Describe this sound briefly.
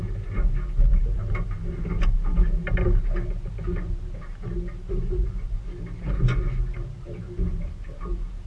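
Sounds of a small boat at sea: a steady low rumble with scattered clicks and light knocks from water and gear against the hull.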